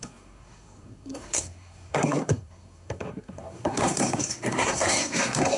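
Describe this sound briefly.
Plastic Lego minifigures clicking and clattering on a hard tabletop as they are handled and knocked over. A few separate clicks come first.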